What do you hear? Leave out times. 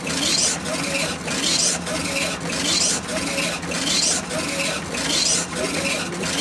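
Funsun DTF (direct-to-film) printer printing.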